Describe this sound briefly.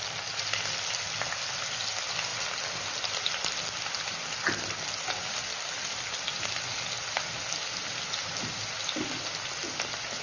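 Chopped onion, carrot, capsicum and green beans sizzling steadily in hot oil in a wok as they are lightly fried and stirred with a spatula.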